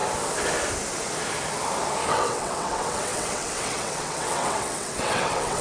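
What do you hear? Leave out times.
A rower breathing hard after a fast burst, a few breaths swelling over the steady air whoosh of a Concept2 rowing machine's fan flywheel and a room fan.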